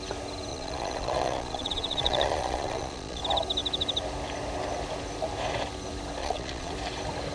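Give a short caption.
Night ambience at a waterhole.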